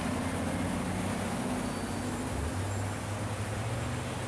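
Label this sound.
vehicle engine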